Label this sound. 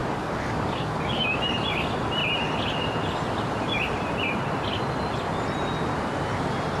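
bird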